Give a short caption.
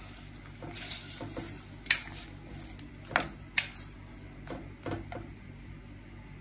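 Metal spoon knocking and scraping against an aluminium pressure cooker as mango pieces and jaggery are stirred, about a dozen sharp clinks.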